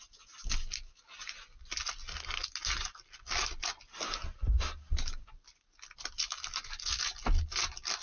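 Cellophane wrappers of Mosaic basketball-card cello packs being torn open and crinkled by gloved hands in irregular bursts, with a few dull low thumps as packs and cards are handled.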